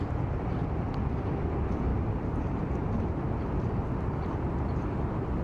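Steady outdoor background noise: an even low rumble and hiss with no distinct event, with a few faint ticks.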